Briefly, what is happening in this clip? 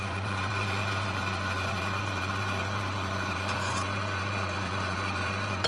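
Angel Juicer, a stainless-steel twin-gear juicer, running steadily while it crushes pomegranate seeds: a constant low motor hum under a grinding noise, with a few sharp clicks.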